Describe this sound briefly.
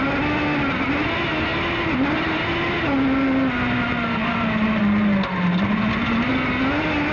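Onboard sound of a single-seater autograss racing car's engine.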